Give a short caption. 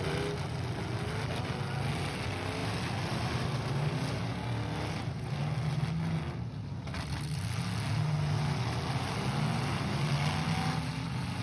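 Several semi-stock demolition derby cars' engines running hard together, revving up and down in loud, overlapping waves.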